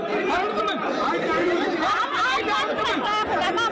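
Several people talking at once, loud overlapping chatter with no single voice standing out.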